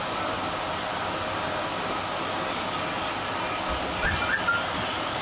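Steady rushing noise of a CSR Qingdao Sifang SFM04 subway train running through a tunnel, heard from inside the car. A few short knocks and two brief chirps come about three and a half seconds in.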